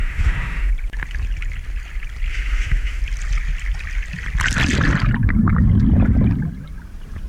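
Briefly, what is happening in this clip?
Water heard through an underwater camera in a river current: a muffled low rumble, broken by several louder gurgling, bubbling bursts.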